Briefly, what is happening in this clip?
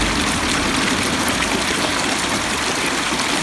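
Water spilling steadily over a low concrete weir into a concrete basin.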